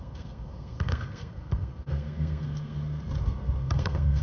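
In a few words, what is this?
volleyball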